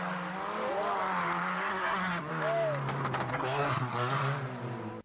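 Rally car engine running hard on a stage, with short rising-and-falling tyre squeals. The engine note drops about halfway through, and the sound cuts out for a moment near the end.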